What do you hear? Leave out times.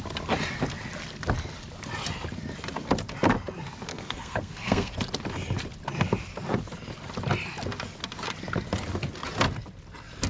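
Irregular knocks and bumps of plastic kayak hulls and gear being handled as the boats are held together, over a low steady rumble.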